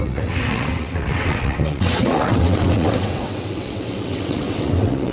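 Metro train slowing to a stop with a low rumble and a thin squealing tone from the wheels and brakes. About two seconds in, a sudden hiss of air is followed by the clatter of the carriage's sliding doors opening, the loudest moment, and then the sound settles to a quieter hum.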